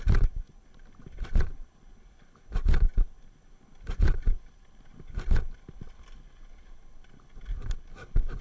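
A bicycle rolls along a dirt track behind a two-dog team, with steady rumble from the tyres and wind. Over this comes a sharp knock and rattle about every 1.3 seconds, five times, followed by rougher, quicker bumping near the end.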